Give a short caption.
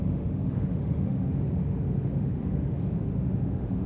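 Supermarket background sound: a steady low hum from the refrigerated meat display cases.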